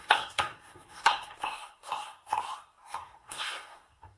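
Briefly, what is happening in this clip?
Kitchen knife slicing and dicing a courgette on a wooden cutting board.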